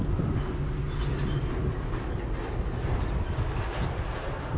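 Steady low rumble of a passing heavy vehicle.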